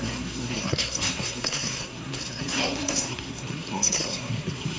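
Cat toys jingling and rattling as a kitten bats at them, with one sharp tap about a second in.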